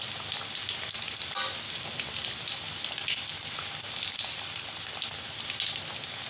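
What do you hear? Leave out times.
Pastel pastries deep-frying in a wok of hot oil as they are turned with tongs: a steady sizzle with sharp crackles and pops throughout.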